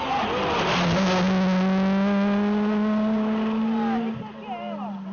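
A rally car's engine passing close by at speed: a loud, steady, high-pitched engine note holding for about three seconds, then dropping away near the end.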